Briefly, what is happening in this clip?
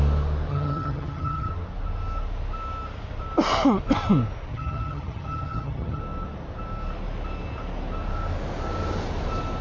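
A truck's reversing alarm beeping steadily over the low rumble of a heavy diesel engine, with cars passing close by several times.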